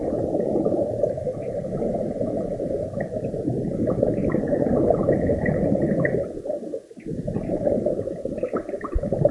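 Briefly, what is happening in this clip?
Muffled underwater rushing noise picked up through a dive camera's waterproof housing, with faint scattered crackling ticks.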